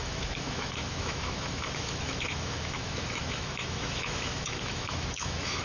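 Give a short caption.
Close-up chewing of a fried cheese ball: small crunches and mouth clicks scattered throughout.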